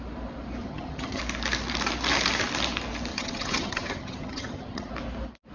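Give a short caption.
Crinkly snack-chip bag rustling and crackling as a hand rummages in it.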